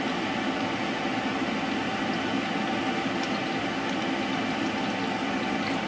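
Stew simmering in an enamelled cast-iron pot on the stove: a steady, even hiss with a faint steady hum underneath.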